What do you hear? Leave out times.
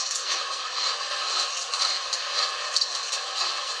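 Harrison centre lathe running and turning a shaft: a steady machine whine with a scratchy cutting noise and frequent small irregular ticks.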